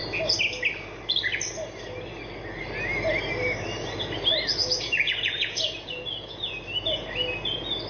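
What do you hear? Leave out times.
Birds chirping: many short, high-pitched calls repeat throughout over a faint steady hiss.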